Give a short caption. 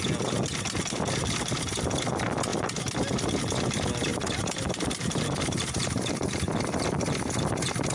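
Engine of a wooden fishing launch running steadily under way, with a fast even beat.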